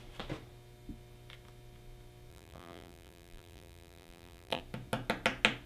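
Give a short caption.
Small hammer tapping a pin through a cardboard card into a deer head mount's forehead.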